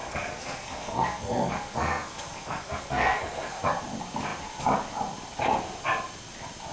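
A dog making short play noises, a string of brief growls and whines about once a second, while it play-fights with a cat. The noises die away near the end.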